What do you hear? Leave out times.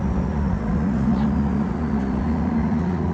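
MARC commuter train's bilevel passenger cars rolling past close by: a loud, steady rumble of wheels on rail with a steady low hum underneath.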